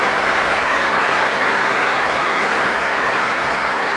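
Large seated audience applauding, a steady, dense clapping.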